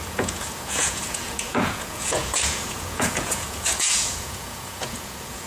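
Hand squeegee working wet tint film against the car door glass: several short swishes and light knocks, the loudest about four seconds in.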